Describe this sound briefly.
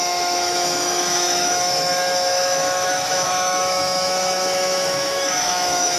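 CNC router spindle milling a circular pocket in a metal plate with a small end mill.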